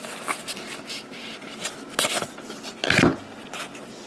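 Magic: The Gathering trading cards handled and slid through in the hands: faint card-on-card rustles and small clicks, with one sharper tap of the card stack about three seconds in.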